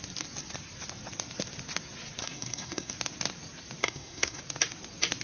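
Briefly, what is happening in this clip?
Hand tools striking bamboo during construction work.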